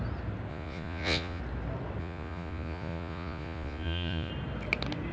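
A cat chewing dry kibble, with a few sharp crunches, one about a second in and a couple more near the end, over a steady low background hum.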